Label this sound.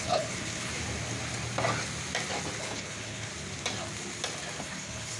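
stir-fry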